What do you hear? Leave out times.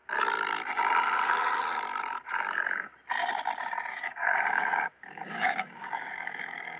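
Malayan tiger growling and roaring in a long, rough series of calls, broken by many brief, sudden gaps.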